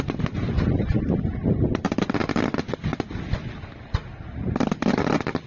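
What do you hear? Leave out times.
Daylight fireworks display: aerial shells bursting in rapid, continuous volleys of bangs and crackling.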